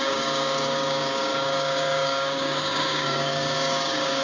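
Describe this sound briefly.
MillRight CNC M3 router milling aluminum.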